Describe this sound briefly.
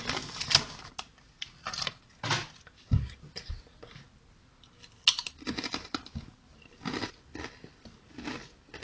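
Foil potato-chip bag crinkling and rustling in several bursts as it is handled.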